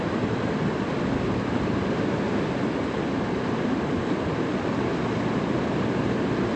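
Fast-flowing water rushing and churning in whitewater rapids past bridge pilings: a steady, even rush.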